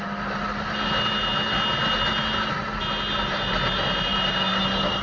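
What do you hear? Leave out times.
Motorcycle engine running steadily at highway speed under heavy wind rush on the rider's helmet camera.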